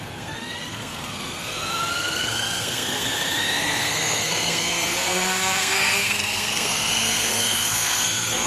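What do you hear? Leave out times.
Align T-REX 700E electric RC helicopter spooling up.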